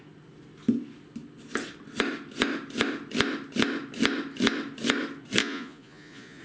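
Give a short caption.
Kitchen knife slicing an onion into thin half-rings on a plastic cutting board.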